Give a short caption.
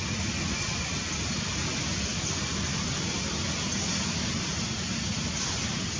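Steady low outdoor rumble with a fainter even hiss above it, holding a constant level throughout.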